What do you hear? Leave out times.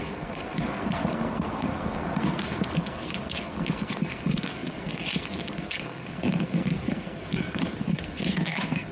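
A small piece of paper being folded and creased hard by hand on a glass tabletop: irregular crinkling and scraping rustles with light taps as fingers press the folds flat.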